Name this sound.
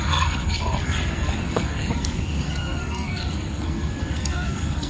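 birds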